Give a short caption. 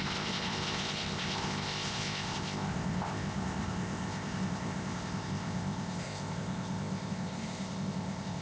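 Shop-built circular sawmill running with a steady engine drone.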